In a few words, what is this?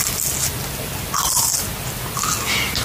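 chewing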